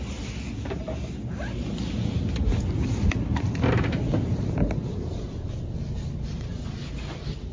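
Handling noise of a phone carried in the hand, with clothing rustling against the microphone and a few light knocks.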